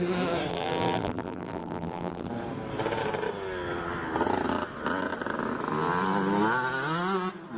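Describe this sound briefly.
Two-stroke motocross bike engines revving hard, their pitch rising and falling with gear changes and throttle as several bikes pass one after another through a dirt-track corner.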